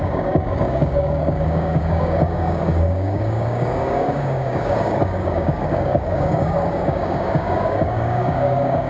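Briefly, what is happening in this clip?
Chevrolet Niva's four-cylinder petrol engine revving up and down under load as the SUV pushes through a deep, water-filled mud rut. Mud and water splash around the wheels.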